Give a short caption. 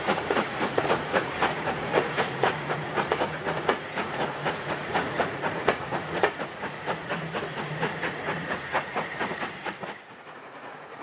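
Southern Railway Q class 0-6-0 steam locomotive No. 30541 passing with a steady hiss of steam.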